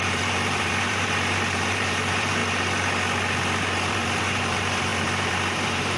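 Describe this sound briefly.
Swaraj 735 XT tractor's three-cylinder diesel engine running steadily while pulling a loaded trolley on the road, heard from the driver's seat.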